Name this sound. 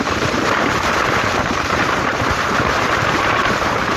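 sea surf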